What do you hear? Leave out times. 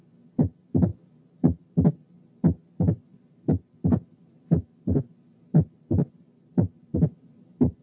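Recorded heart sounds with a mitral stenosis opening snap.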